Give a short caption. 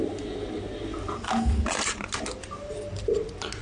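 Plastic packaging crinkling and crackling as it is handled: clear plastic bags and a plastic blister pack of crystal tape.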